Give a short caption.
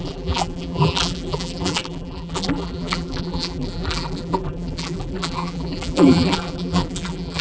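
Close-miked eating of chicken wings: wet chewing, lip smacking and biting as meat is pulled and sucked off the bones, with many short sharp clicks.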